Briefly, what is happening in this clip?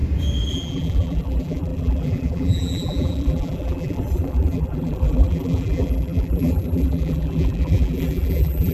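A CSX freight train of boxcars and covered hoppers rolling past at close range: a steady low rumble of wheels on rail, with short high wheel squeals now and then.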